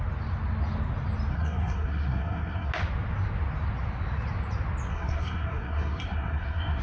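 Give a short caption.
Outdoor background noise: a steady low rumble with a few scattered sharp clicks or knocks.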